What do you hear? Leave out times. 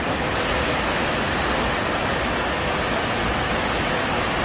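Loud, heavy rain falling steadily, an even hiss and patter that does not let up.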